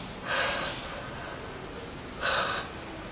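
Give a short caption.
A deeply relaxed man breathing heavily through his open mouth.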